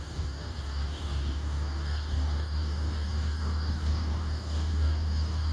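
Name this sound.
vehicle engine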